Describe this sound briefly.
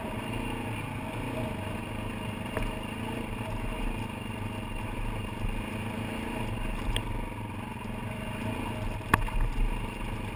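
Dirt bike engine, a Yamaha WR450F, running at steady low revs as it rolls down a gravel track, with wind on the microphone.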